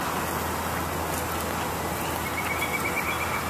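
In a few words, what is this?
outdoor ambience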